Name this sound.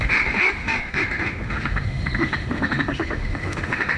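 duck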